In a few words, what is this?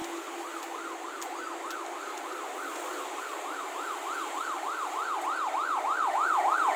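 siren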